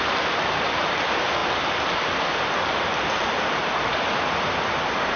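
Steady rushing of falling water from a waterfall, an even roar with no change in level.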